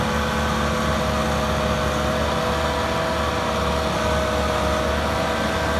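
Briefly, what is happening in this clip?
Farm tractor's diesel engine running steadily under load as it drags a rear tiller through deep flooded paddy mud, with a steady whine over the low drone.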